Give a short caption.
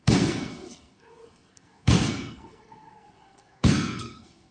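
Shin kicks into a hanging sand-filled jute sack, for shin-bone conditioning.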